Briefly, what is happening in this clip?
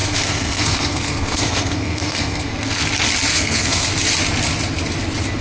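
Plastic bread bag crinkling and rustling irregularly as slices of white sandwich bread are pulled out and stacked, over a steady low hum.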